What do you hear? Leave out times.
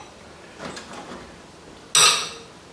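A 3D-printed flying pendulum clock running.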